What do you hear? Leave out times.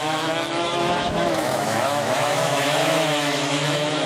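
A pack of 115 cc racing motorcycles running hard at high revs. Several engines overlap, their pitch rising and falling as they accelerate and pass.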